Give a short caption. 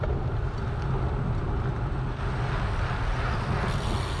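Steady wind noise on the microphone and tyre rumble from a road bike rolling along a bike path at riding speed, with a few light clicks.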